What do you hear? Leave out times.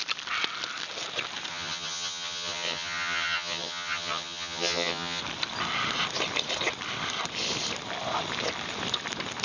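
Wood fire crackling with many sharp pops over a steady hiss, with skewered squid sizzling on the hot flat stone above it.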